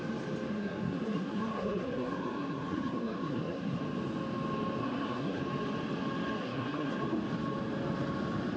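Class 455 electric multiple unit running at speed, heard from inside the carriage: a steady rumble of wheels on rail with a few faint steady tones over it.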